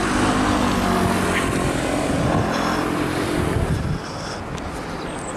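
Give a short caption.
Road traffic on a busy main road: cars and buses driving past in a steady rush of tyre and engine noise.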